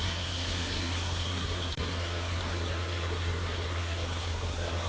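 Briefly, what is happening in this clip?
1929 biplane's radial engine and propeller running steadily in flight, heard from the open cockpit over the rush of wind: a loud, even, deep drone with a steady high whine above it.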